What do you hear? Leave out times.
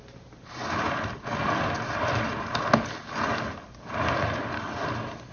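Swivel turntable under a painted canvas spun by hand in repeated pushes.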